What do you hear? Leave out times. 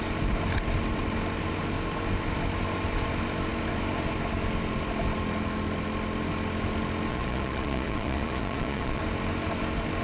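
Racing kart engine running under way, heard from the onboard camera over rushing wind noise.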